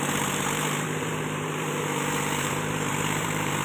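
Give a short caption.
Mahindra tractor's diesel engine running steadily while it pulls a loaded trolley through mud.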